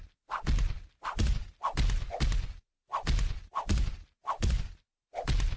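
A rapid series of slapping hits, about a dozen at roughly two a second and often in quick pairs, each a deep thud with a sharp crack, matching a calico cat swatting a dog in the face with its paw.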